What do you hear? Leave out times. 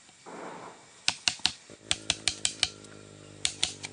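Knife blade chopping and shaving into a green bamboo pole: a run of sharp clicks and taps, sometimes in quick groups.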